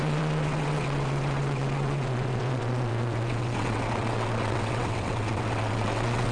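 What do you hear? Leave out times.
Race car's engine heard from inside the cabin, loud and running at fairly steady revs.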